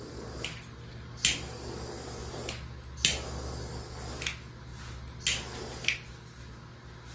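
About six short, sharp clicks at uneven intervals, over a low steady hum.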